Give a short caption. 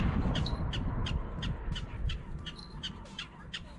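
Black-tailed prairie dogs giving alarm barks.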